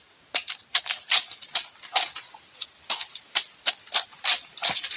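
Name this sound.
knife chopping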